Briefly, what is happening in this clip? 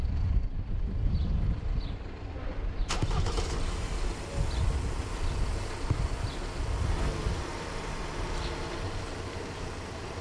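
A motor vehicle engine running with a low rumble.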